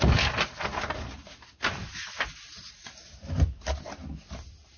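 Magazine pages being turned and handled: a run of paper rustles and flaps, loudest about a quarter second in, then softer rustles that thin out towards the end.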